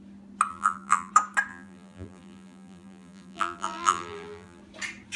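Congo African grey parrot making a quick run of short, sharp clicks and beeps, a short mumbled call about three and a half seconds in, then more clicks near the end.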